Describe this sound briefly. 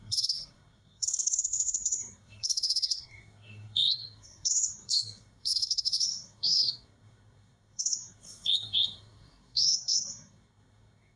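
Male van Hasselt's (purple-throated) sunbird, the 'kolibri ninja', singing hard.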